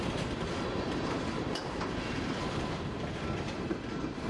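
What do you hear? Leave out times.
Freight cars rolling past on curved track: a steady rumble of steel wheels on rail with occasional clicks.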